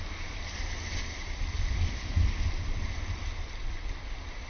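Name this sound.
river water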